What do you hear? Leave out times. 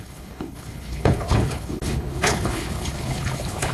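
Steel ladle clinking and knocking against an aluminium stockpot as soup is stirred and scooped, over the sound of the broth simmering. Later, two loud knocks of a cleaver blade on a wooden chopping board.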